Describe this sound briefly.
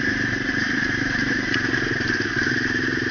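Pit bike engine running while riding over a rough dirt track, its pitch rising and falling with the throttle, with a few sharp knocks from the bumps.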